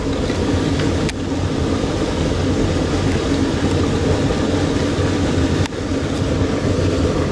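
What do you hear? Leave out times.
Boat engine running steadily at an even speed, a constant drone.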